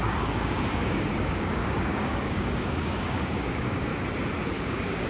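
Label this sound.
noise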